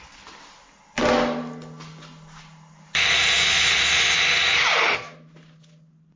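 Cordless angle grinder with a tungsten welding electrode held against its spinning disc. A sudden loud burst about half a second in fades to a low steady motor hum. A loud, steady grinding hiss then lasts about two seconds and dies away.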